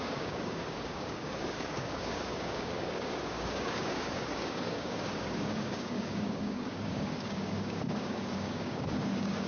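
Surf and wind buffeting the microphone, with a boat's engines coming in about halfway through as a steady low drone that grows slightly louder. A brief thump sounds about eight seconds in.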